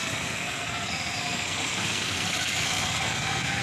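Street traffic on a wet road: an auto-rickshaw's small engine running as it drives through standing water, over a steady hiss of tyres on wet tarmac.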